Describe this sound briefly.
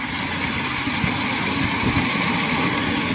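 Kubota rice combine harvester running steadily as it cuts standing rice.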